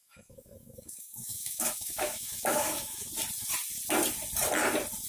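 Chopped tomatoes sizzling in hot oil in an aluminium pot while a steel ladle stirs them, with irregular scrapes and knocks against the pot. This is the stage where the tomatoes are cooked down until soft. The sizzling starts about a second in, after a brief silence.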